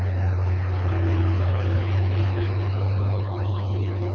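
Water tanker truck driving and spraying water: a steady low engine drone under a loud, even hiss of water spray.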